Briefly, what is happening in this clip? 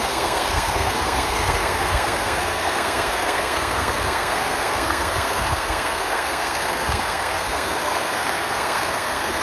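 A large shoal of farmed fish in a feeding frenzy, thrashing and splashing at the pond surface as feed is thrown in. It makes a dense, steady rush of splashing, like rushing water.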